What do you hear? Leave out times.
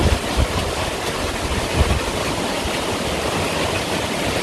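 Swollen, muddy river rushing under a bridge: a steady noise of fast-flowing water.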